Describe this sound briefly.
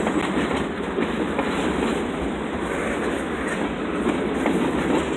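Freight train cars rolling past, their steel wheels rumbling steadily on the rails with a continuous run of irregular clicks and clacks.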